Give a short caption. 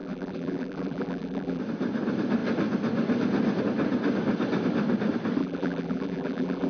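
A double-headed steam train passes at working speed.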